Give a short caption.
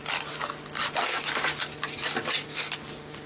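Handling noises of masking tape, wooden slats and a glue bottle being worked on a tabletop: scattered small clicks, crackles and rustles, over a faint steady electrical hum.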